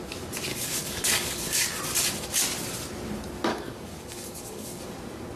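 Wooden sticks being fed into the metal burn chamber of a BioLite wood-burning camp stove: a few quick scrapes and rustles of wood against the steel, then one sharp clink about three and a half seconds in.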